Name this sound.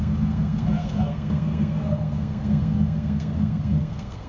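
engine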